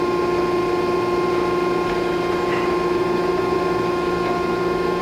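1968 Bryant Universal internal grinder running under hydraulic power: a steady hum from its hydraulic pump and drives, with several constant tones that don't change.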